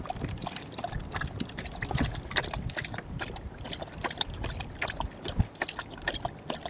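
Small, irregular wet splashes and clicks of water, coming quickly one after another over a low steady rumble.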